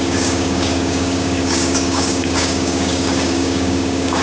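A steady low hum with a few faint, soft clicks scattered through it.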